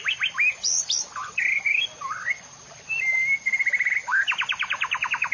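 A songbird singing a fast series of short falling notes, about seven a second. Near the middle it breaks into a few varied chirps and a short trill, then the fast series starts again.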